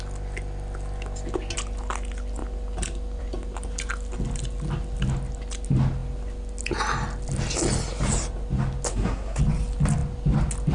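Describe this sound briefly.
Close-up chewing of chicken and rice.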